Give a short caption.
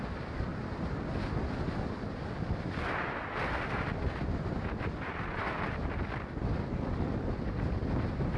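Wind rushing over the microphone of a moving rider, mixed with road and traffic noise.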